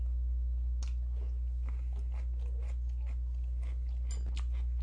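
A person chewing crunchy food close to the microphone, in irregular crackly bites, over a steady low electrical hum.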